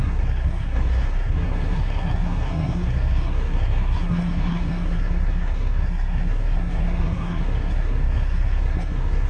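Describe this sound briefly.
Semi truck's diesel engine running steadily at low speed, heard from inside the cab while the rig is manoeuvred slowly.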